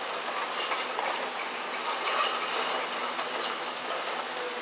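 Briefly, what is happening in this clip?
Komatsu PC210LC tracked excavator working gravel: its engine and hydraulics run steadily.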